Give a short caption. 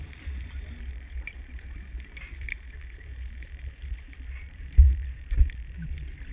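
Underwater ambience at a reef: a steady low rumble with scattered small crackles and clicks.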